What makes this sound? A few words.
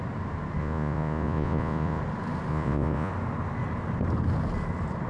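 wind noise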